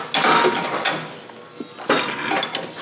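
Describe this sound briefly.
Engine hoist and its lifting chains clicking and rattling in rapid ticks, with knocks of metal, as a Subaru EJ205 engine is lifted out of the engine bay.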